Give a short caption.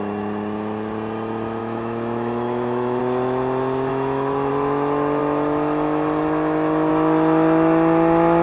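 Triumph Street Triple S inline-three engine heard through an SC-Project SC1-R slip-on exhaust with its dB killer fitted, pulling up through the revs under acceleration.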